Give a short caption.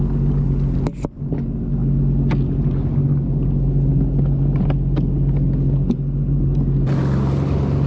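Sea-Doo Fish Pro personal watercraft engine running steadily at low trolling speed, a constant low hum.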